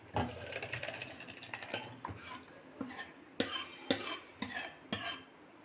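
Steel cooking vessels and a metal utensil clinking and scraping, with four sharp clinks about half a second apart in the second half.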